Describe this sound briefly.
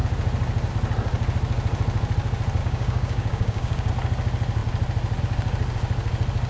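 An engine idling steadily: a low, even hum with a fast regular pulse.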